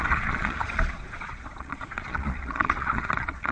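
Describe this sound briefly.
River water rushing and splashing against a kayak's bow as it moves downstream.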